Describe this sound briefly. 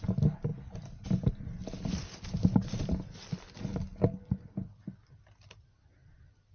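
Footsteps and movement through dry leaf and bamboo litter.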